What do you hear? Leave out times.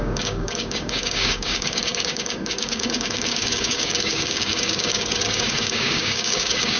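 BMW M54 fuel injector being pulsed on the bench while cleaning fluid is pushed through it. It clicks rapidly, with a few short pauses, and the spray hisses into a plastic cup.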